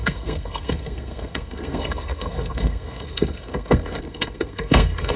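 Manual die-cutting machine (Stampin' Up Stamp and Cut and Emboss) feeding a cutting-plate sandwich with dies through its rollers: a low rumble with scattered clicks, and one loud thump near the end.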